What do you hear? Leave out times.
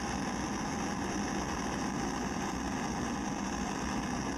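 Gas blowtorch burning steadily, heating a bent steel bolt to blue it. A continuous even rushing noise with no change.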